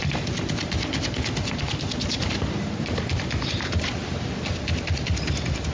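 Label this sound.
sponge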